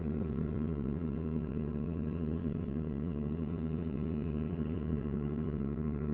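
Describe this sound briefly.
A purse seine fishing boat's onboard diesel engine running steadily, a loud, even, unchanging drone.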